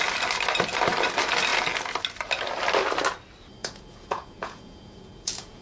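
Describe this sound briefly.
Kitchen prep clatter of clams and enamel containers: rustling.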